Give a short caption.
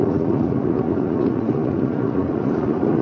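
Steady road and engine noise of a car driving at highway speed, heard from inside the cabin.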